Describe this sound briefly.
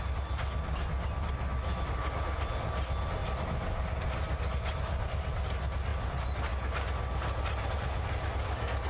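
Turbocharged EMD diesel engine of an SD40-2 locomotive working hard as it pulls a loaded grain train: a steady, deep rumble with a faint steady whine above it.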